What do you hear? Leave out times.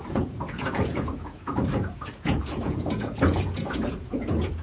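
Water lapping and slapping against a small boat's hull in a steady, irregular stream of small splashes.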